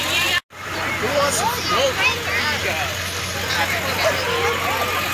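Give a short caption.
Parade street sound: vehicles rolling slowly past with engines running under a steady low hum, amid crowd chatter and shouts.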